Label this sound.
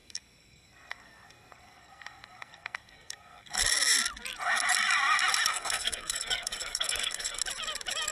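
fishing retrieve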